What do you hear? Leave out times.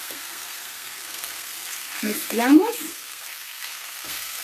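Peppers, tuna and rice noodle filling sizzling in a frying pan as a wooden spatula stirs it.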